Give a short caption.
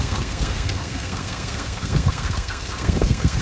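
Wind buffeting the microphone.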